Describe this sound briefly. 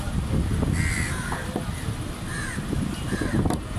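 Heavy curved cleaver chopping raw tuna on a wooden block.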